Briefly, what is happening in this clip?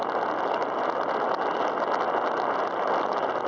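Steady, loud rushing noise of wind and choppy open water around a moving kayak, even and unbroken throughout.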